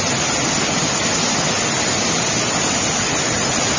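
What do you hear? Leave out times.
Shallow rocky stream rushing over boulders in small cascades: a steady, even rush of water.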